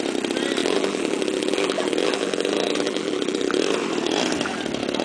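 Small engine of a radio-controlled model aerobatic airplane running steadily on the ground, a continuous buzzing drone with no change in speed.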